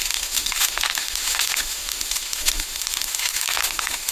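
Plastic food pouch crinkling as it is squeezed to push the tuna out, with irregular sharp clicks and crackles throughout and a louder cluster near the end.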